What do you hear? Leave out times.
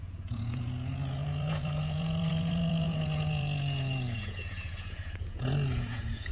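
A boy's voice imitating an engine.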